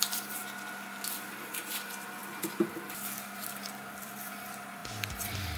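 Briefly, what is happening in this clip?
Masking tape and paper being handled, torn and trimmed with a utility knife blade: faint crinkling and rustling with a few sharp clicks.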